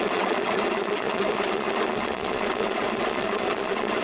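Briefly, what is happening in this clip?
Usha domestic sewing machine running at a steady speed, its needle rapidly chattering up and down as it sews a zigzag test seam through cloth.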